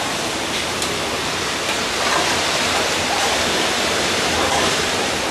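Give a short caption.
Metal skimmer clinking and scraping against a wok and a stainless steel colander as blanched pork trotters are scooped out and dropped in, over a steady hiss. A few scattered knocks.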